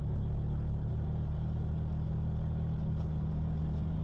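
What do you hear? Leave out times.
Bajaj RE auto-rickshaw engine running while driving, a steady low drone whose pitch steps up and down a few times with throttle changes, with road noise.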